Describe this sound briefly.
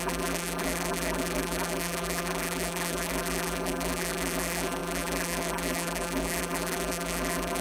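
Steady hum and hiss with a few faint held tones, unchanging throughout.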